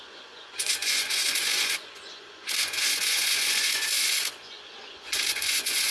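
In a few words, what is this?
welder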